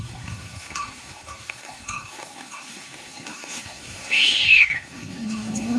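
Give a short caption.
A herd of zebu cattle being driven along on foot.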